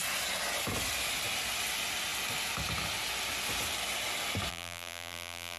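A whole leg of lamb sizzling steadily as it browns in oil and its own sauce in a large frying pan, with three short knocks of utensils against the pan as the meat is turned.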